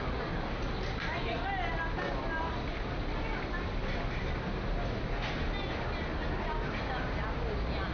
Walking through the Night Market, Traffic Sound, Tourist, Various shops voices
Sony PCM D50+ Soundman OKM II